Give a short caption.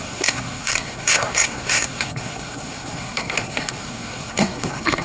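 Ratchet wrench clicking in short, irregular runs of strokes while working a bolt on a motorcycle engine's cylinder head.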